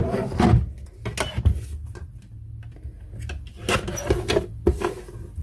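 A plastic paper trimmer being handled on a craft desk: two sharp knocks near the start as it is set down, then clicks and scraping of card sliding against the trimmer about three and a half to four and a half seconds in.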